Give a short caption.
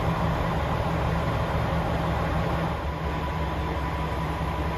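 KiHa 47 diesel railcar idling at a standstill: a steady low engine hum with a faint steady whine above it.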